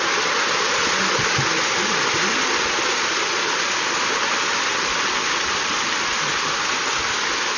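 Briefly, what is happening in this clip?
Waterfall pouring down a rock face into a pool: a steady, even wash of falling water.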